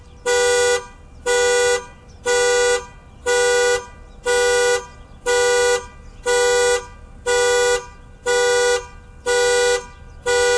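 Car alarm sounding a two-tone car horn in regular half-second honks about once a second, twelve times, stopping shortly before the end; set off on a car hoisted by a tow truck.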